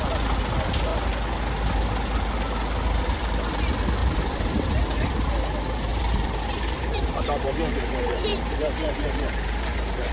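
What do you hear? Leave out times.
Busy street sounds: a tour bus's engine running at idle and people talking nearby.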